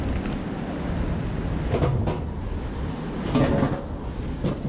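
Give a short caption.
Wind rushing over a microphone carried on a moving bicycle: a steady low buffeting.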